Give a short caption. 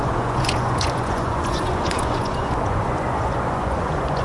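Someone eating from a bowl with chopsticks: a few light, sharp clicks of the chopsticks and some chewing over a steady background noise.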